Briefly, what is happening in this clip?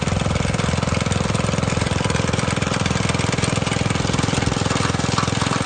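Rapid Rex walk-behind sickle bar mower's engine running steadily as the machine cuts tall grass.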